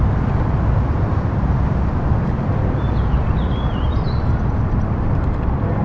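Steady low outdoor rumble. A short, warbling bird call about three seconds in.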